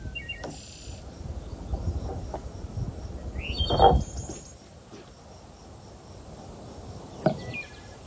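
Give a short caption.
Wild birds chirping on and off over soft low rustling as raw chicken pieces are rubbed with seasoning by hand on a wooden board, with a few sharp knocks.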